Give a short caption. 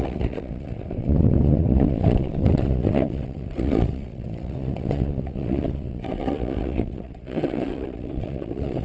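Low wind rumble on the camera microphone, mixed with the rush of a snowboard riding through powder snow.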